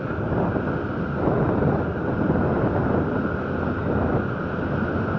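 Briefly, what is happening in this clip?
Honda CG 150 Fan motorcycle on the move, its single-cylinder engine running under steady wind and road noise buffeting the microphone.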